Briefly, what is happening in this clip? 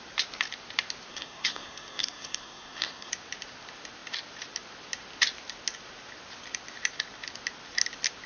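Irregular small clicks and ticks of small screws and plastic parts being handled and fitted into a 3D-printer printhead's plastic housing.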